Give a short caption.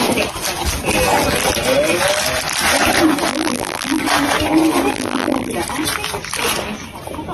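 A wolfdog making short, wavering whines and grumbles over and over, with plastic wrap crinkling as it noses wrapped wild boar meat.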